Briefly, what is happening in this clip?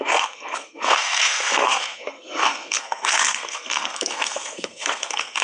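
Close-miked chewing of big mouthfuls of squeaky shaved ice.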